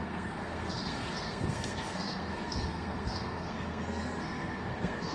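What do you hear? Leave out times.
Low, steady diesel rumble of a slowly approaching Network Rail multi-purpose vehicle.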